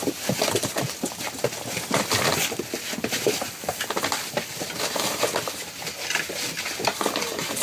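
Rough collie puppies, about a month old, running and wrestling: a busy patter and scrabble of small paws on the sheet-lined floor, with a brief puppy squeak or whine near the end.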